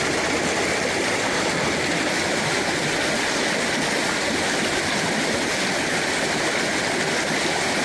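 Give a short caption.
Steady rushing of a shallow stream running over rocks.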